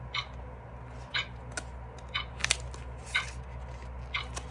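Page of a thick, sticker-laden scrapbook journal turned by hand: a sharp double crackle of paper a little under three seconds in, then a brief rustle as the page settles. Behind it, soft even ticks about once a second.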